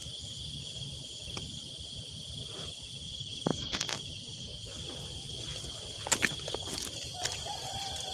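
A steady, high-pitched chorus of night insects trilling, like crickets, with a few short knocks and rustles from footsteps and handling on the bank, the sharpest about three and a half and six seconds in.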